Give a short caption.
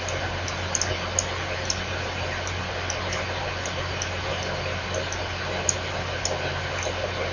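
Computer mouse buttons clicking: sharp single clicks and quick double-clicks at irregular intervals, over a faint steady hum.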